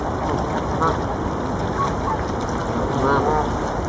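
Canada geese honking: a short honk about a second in, a couple of soft notes around two seconds, and a louder honk a little past three seconds, over a steady low rush of background noise.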